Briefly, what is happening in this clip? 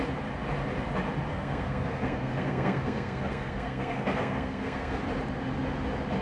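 Running sound inside a refurbished Tokyo Waterfront Area Rapid Transit 70-000 series electric train car: a steady rumble of wheels on rail under a motor hum, with a few faint rail-joint clicks.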